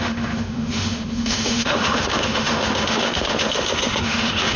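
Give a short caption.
Keyboard packaging being handled: foam and plastic wrap rustling and crinkling, with scattered taps and knocks against the box, over a steady low hum.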